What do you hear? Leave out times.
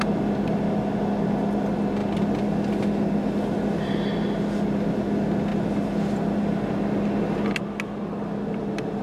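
Steady low hum of an idling vehicle engine.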